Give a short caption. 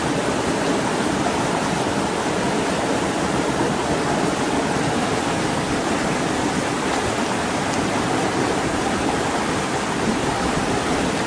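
Steady, even rush of running water, like a stream flowing over rocks.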